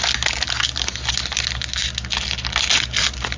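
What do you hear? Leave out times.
Foil trading-card pack wrappers (Panini Contenders football packs) being torn open and crinkled by hand, in repeated crackling bursts.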